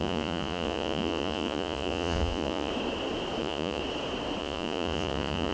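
Steady rushing of river water with a constant thin high-pitched drone over it. There is a single brief thump about two seconds in.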